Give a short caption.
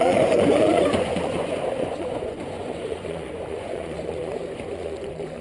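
Brushless electric RC speedboat running at speed across the water, its motor whine wavering in pitch.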